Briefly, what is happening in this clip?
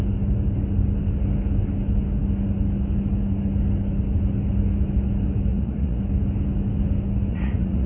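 Container ship under way: a steady low rumble of its engine and hull with a constant hum.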